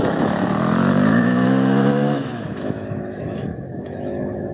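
Dirt bike engine revving as the bike pulls away: the note climbs for a second or two, then drops suddenly and carries on quieter as the bike rides off into the distance.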